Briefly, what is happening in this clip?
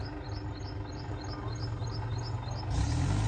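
Mahindra XP 475 tractor's four-cylinder diesel engine running steadily.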